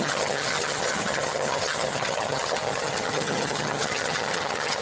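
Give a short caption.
Lifted E-Z-GO golf cart on 22-inch tires driving along a rough dirt trail: the steady rumble and rattle of the cart, with the tires crunching over leaves and gravel.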